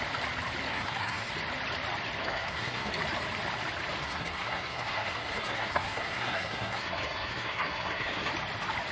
Sound effects > Natural elements and explosions
iPhone 16 stereo recording of creek